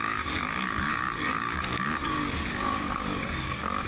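Sport quad (ATV) engine racing on a dirt track, its pitch rising and falling several times as the throttle is opened and shut and gears change.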